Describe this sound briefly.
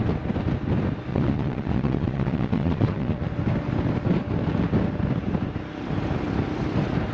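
Wind rushing over the microphone of a motorcycle moving at highway speed, with the bike's engine and road noise underneath.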